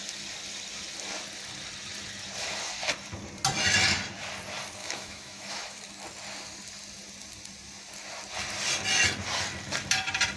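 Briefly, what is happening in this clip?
Paratha frying in ghee on a tawa, with a light sizzle, while a spoon spreads the ghee and a metal spatula scrapes and presses the paratha against the griddle, in several bursts of scraping and clinks.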